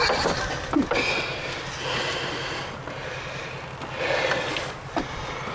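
A person breathing hard, with several heavy breaths about a second apart, winded from going up and down a steep hill. A few sharp knocks are heard among the breaths.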